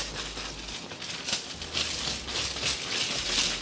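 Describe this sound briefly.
Aluminium foil crinkling and rustling as a tint brush and hands work bleach into a strand of hair laid on the foil: a steady stream of small crackles.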